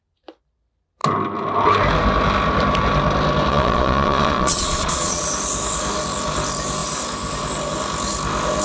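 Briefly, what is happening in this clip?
Bench drill press motor starting and running steadily, spinning a wooden handle while sandpaper is held against it: a steady whine and hum with the hiss of sandpaper on the turning wood.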